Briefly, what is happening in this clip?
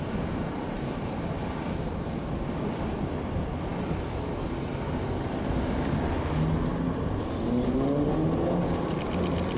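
City street traffic: a steady hum of passing cars.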